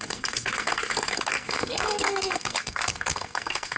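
A small group clapping their hands in applause, with one person calling out "Yay!" about two seconds in.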